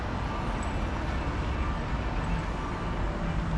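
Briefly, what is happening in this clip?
City street traffic: a steady low rumble of road vehicles.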